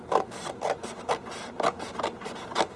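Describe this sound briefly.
Scissors cutting a long strip off a sheet of posterboard.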